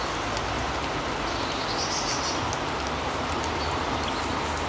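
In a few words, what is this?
bird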